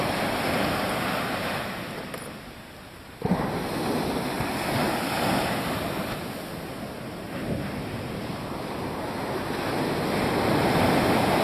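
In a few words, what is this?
surf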